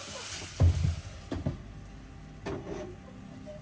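Mostly quiet, with a few faint, short knocks of a wooden spatula against a nonstick cooking pot as curry is stirred.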